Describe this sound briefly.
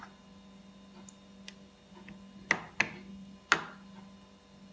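A spoon tapping against a plastic food container while a thick vegetable-and-egg batter is spooned into it.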